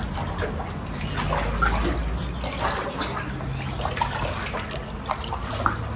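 Kayak paddle working through river water, with water trickling and dripping off the blades and small splashes.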